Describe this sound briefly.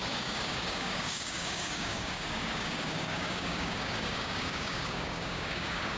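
Diesel buses, Leyland Atlantean double-deckers among them, idling at a stop and pulling away, over the steady hiss of traffic on a wet road.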